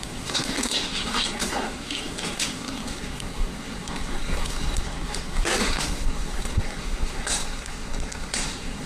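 Wood cracking and snapping: a few sharp cracks spread over several seconds, the loudest about halfway through.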